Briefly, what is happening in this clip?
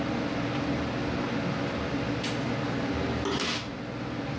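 Metal parts of a Honda BOYA automatic transmission clinking and clattering against each other and the bench during teardown.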